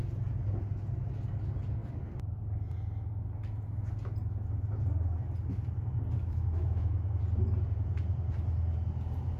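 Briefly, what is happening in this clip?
Steady low rumble of a double-decker passenger train running, heard inside the carriage.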